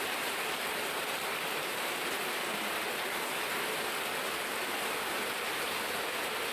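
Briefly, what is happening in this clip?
Steady heavy rain falling, a dense even hiss.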